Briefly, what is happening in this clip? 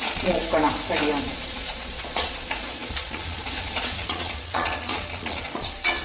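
Steel spoon stirring chopped onion, crushed chillies, curry leaves and spice powders frying in hot coconut oil in a metal kadai. A steady sizzle runs under repeated scrapes and clinks of the spoon against the pan.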